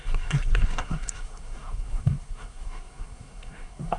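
Irregular scuffs and clicks of footsteps on loose talus rock, with a low wind rumble on the microphone.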